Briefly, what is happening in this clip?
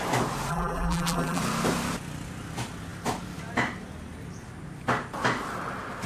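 Road traffic passing.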